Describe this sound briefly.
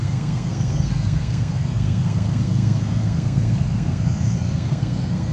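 Steady low rumble with hiss of outdoor background noise.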